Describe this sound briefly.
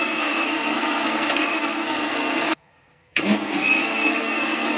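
Electric mixer-grinder motor running steadily with a high whine while it crushes ice cubes in the jar.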